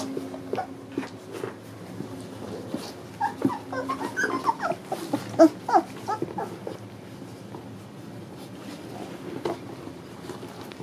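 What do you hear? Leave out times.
Young puppies whimpering and squeaking in short high cries that fall in pitch, in bouts.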